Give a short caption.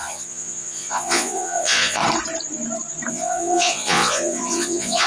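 A metal ladle stirring a watery mix of goat trotters, onions, tomatoes and chillies in a metal pot: liquid sloshing, with several sharp clinks of the ladle against the pot.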